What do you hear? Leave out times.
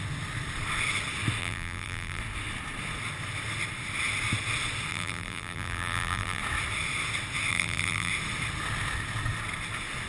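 Wind rushing over a ski-mounted action camera's microphone, with skis scraping and hissing on packed snow that swells and fades with the turns.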